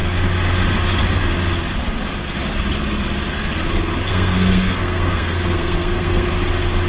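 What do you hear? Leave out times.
Pinzgauer all-terrain truck's engine running as it drives along a dirt track: a steady low drone whose pitch rises and falls as the revs change.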